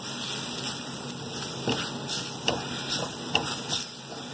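A spatula stirring and scraping an onion-and-spice masala as it fries in a nonstick pan, under a soft sizzle, with a few light scrapes.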